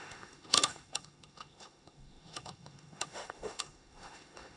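A few sharp clicks and fainter ticks from handling a bolt-action chassis rifle, the loudest about half a second in and another near the end.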